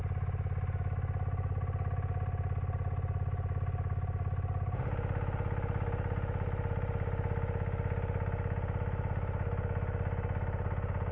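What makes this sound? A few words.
tractor engine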